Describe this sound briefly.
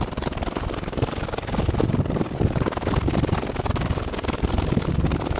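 Hands rubbing and smudging charcoal on a large sheet of drawing paper.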